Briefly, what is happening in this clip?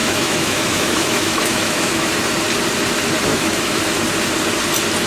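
Browned ground beef sizzling steadily in a frying pan, with a few faint clicks.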